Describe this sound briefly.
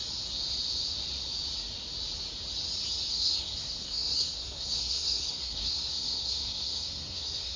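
A late-summer chorus of many cicadas singing together: a dense, high-pitched buzz that swells and fades in overlapping pulses without a break.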